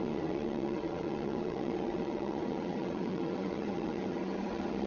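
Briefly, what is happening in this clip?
Dennis Dart SLF bus's diesel engine pulling hard under acceleration, loud and blaring through a blown exhaust, heard from inside the saloon.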